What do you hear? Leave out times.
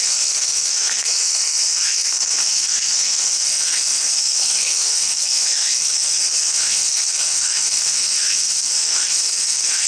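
A steady, high-pitched shrilling insect chorus.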